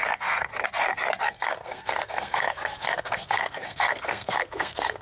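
Stone grinding slab and muller (shil-nora) rasping as radhuni seeds are ground into paste, in quick repeated strokes of stone on stone.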